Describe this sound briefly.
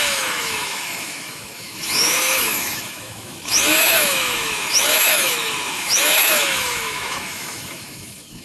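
Corded electric hand drill boring a row of small holes into a thin wooden frame strip, run in short trigger bursts.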